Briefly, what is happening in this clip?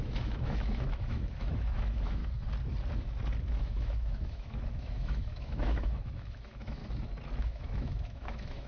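Wind buffeting the microphone of a camera riding on a mountain bike, with frequent short knocks and rattles from the bike on rough trail.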